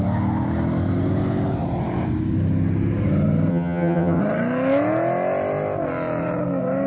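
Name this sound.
car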